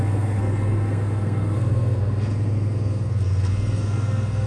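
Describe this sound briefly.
Steady low engine drone at idle: the 2012 Ford F-550 bucket truck's 6.7-liter turbo diesel running together with its gasoline-powered generator.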